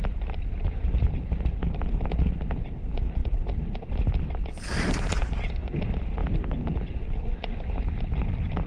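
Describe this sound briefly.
Mountain bike riding down a dirt trail, heard from a helmet-mounted camera: a steady rumble of wind and tyres over the ground, with a constant fast rattle from the Fox Proframe RS full-face helmet.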